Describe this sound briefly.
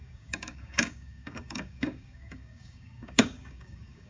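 Irregular sharp clicks and knocks, about eight of them.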